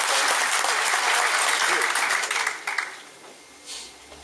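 Audience applauding, dense clapping that dies away about three seconds in. A faint low steady hum begins near the end.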